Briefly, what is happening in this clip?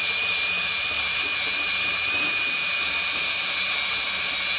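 Cordless drill spinning a rubber sticker-eraser wheel pressed against a painted panel, rubbing a sticker off: a steady high-pitched motor whine under load.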